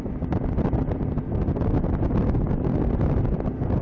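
Wind buffeting the microphone in loud, uneven gusts, over the steady hum of the outboard engine of a tritoon pontoon boat running under way through chop and boat wake.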